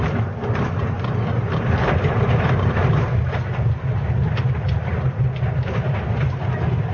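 Small diesel locomotive on a 600 mm narrow-gauge railway running under way with a steady low engine drone, along with the rattle and clicking of the wheels and the open wooden wagon on the track.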